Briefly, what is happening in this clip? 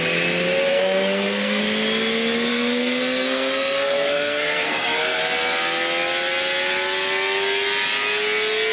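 Kawasaki ZX-25R's 250 cc inline-four on stock exhaust, run in sixth gear on a chassis dyno.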